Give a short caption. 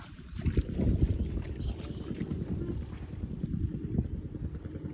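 Wind rumbling on the microphone over the slosh of water and mud as water buffalo wade through a flooded rice paddy.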